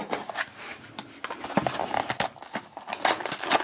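Hands handling and opening a small cardboard blind box: the cardboard scraping and rubbing against fingers, with many quick scratchy strokes.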